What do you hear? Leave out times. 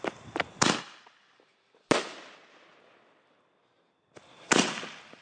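Consumer artillery-shell fireworks bursting overhead.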